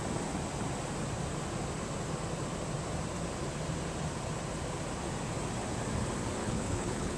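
Steady rushing noise inside a Chevrolet truck's cabin, with a faint high-pitched whine over it. Near the end it turns rougher and more uneven.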